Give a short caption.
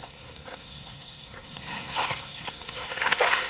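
Splashing in shallow muddy water.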